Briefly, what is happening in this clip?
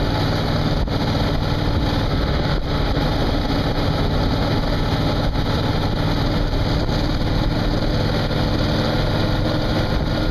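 Suzuki V-Strom motorcycle engine running at a steady cruise, with rushing wind noise over it.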